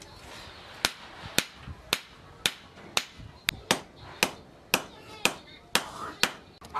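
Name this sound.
forging hammer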